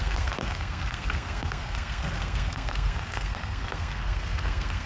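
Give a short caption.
Raindrops falling on a surface as scattered, irregular sharp drips over a soft hiss, with a steady low rumble underneath.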